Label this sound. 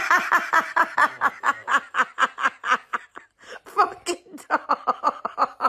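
laughter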